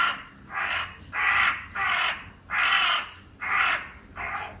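A crow cawing: eight short caws in a row, evenly paced at a little under one a second.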